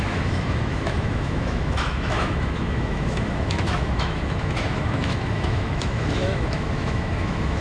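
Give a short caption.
Busy street ambience: a steady low traffic rumble under background chatter, with scattered clicks and knocks and a faint steady high tone.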